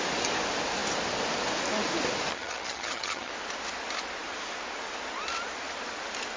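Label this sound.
flowing water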